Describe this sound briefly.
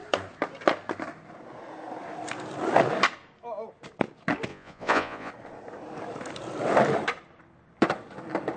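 Skateboard wheels rolling on concrete, broken by repeated sharp clacks and slams of the board striking the ground during tricks and a fall. Voices call out now and then.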